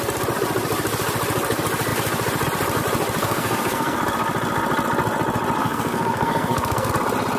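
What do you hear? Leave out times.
Small single-cylinder diesel engine driving a water pump, running steadily with a fast, even beat.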